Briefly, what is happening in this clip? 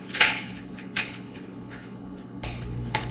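Kitchen knife striking a cutting board as an onion is diced.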